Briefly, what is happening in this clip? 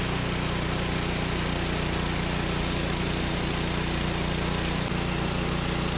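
The 14 hp engine of a Woodland Mills HM126 portable band sawmill running steadily.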